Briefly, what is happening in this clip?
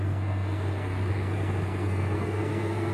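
Komatsu PC200 hydraulic excavator's diesel engine running steadily while it digs into a pile of soil and rock.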